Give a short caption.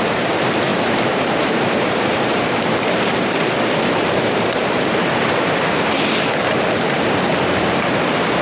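Steady rain falling, with a few separate drops tapping.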